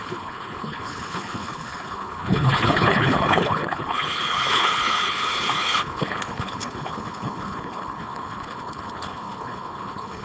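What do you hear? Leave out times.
Scuba regulator breathing heard underwater.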